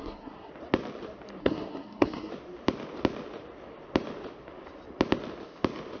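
Fireworks display: aerial shells bursting in a run of sharp bangs, about ten of them, one every half second to a second.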